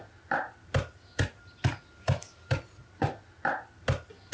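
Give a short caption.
Pestle pounding walnut kernels in a carved wooden mortar.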